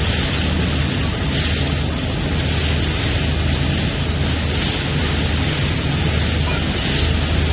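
A boat's engine running steadily with a low hum, mixed with wind blowing on the microphone and water rushing past the hull as the boat moves along.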